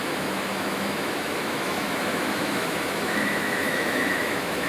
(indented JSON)
{
  "title": "Taipei, Taiwan - In the MRT platforms",
  "date": "2012-10-31 21:24:00",
  "latitude": "25.12",
  "longitude": "121.51",
  "altitude": "13",
  "timezone": "Asia/Taipei"
}